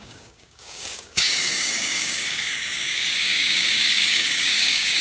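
Garden hose jet spraying water onto a dirt-impacted microchannel condenser coil of a rooftop-style HVAC unit. It starts abruptly about one and a half seconds in, then runs as a steady, high hiss of spray.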